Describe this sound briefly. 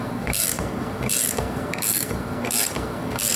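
Ratchet wrench clicking as it is swung back and forth on the bolt of a homemade puller, drawing the oil pump out of a Laycock D-type overdrive.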